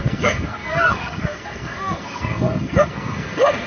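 Background voices of people on a beach mixed with dogs yipping and barking: short, high calls that rise and fall, coming about once a second.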